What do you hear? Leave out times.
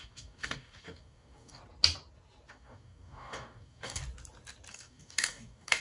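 Plastic water bottle handled and its screw cap twisted open, giving scattered faint crinkles and clicks.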